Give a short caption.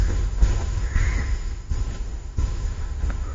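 A bird calling a few times with short, harsh calls, over faint clicks and rustling of feathers being plucked by hand from a freshly killed quail.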